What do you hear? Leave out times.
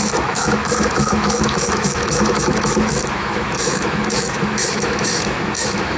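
Ratchet wrench clicking as nuts are tightened on a turbocharger's wastegate actuator bracket.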